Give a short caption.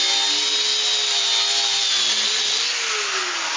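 Angle grinder cutting through the forged steel bar to part off the blade, a steady whine over grinding noise.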